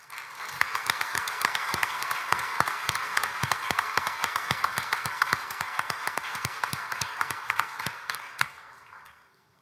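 Audience applauding: many people clapping, building up within the first second, holding steady, then dying away about nine seconds in.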